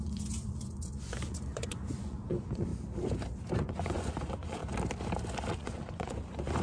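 A plastic bag rustling and crackling in quick irregular bursts as a hand rummages through it, over a steady low rumble.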